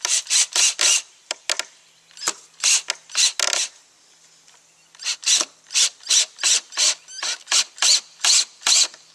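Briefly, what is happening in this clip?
Cordless drill driving wood screws into a wooden board.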